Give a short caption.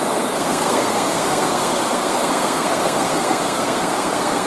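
Whitewater of the Katun River rushing through the Teldykpen rapids, a steady loud wash of water that shifts slightly in level a few times.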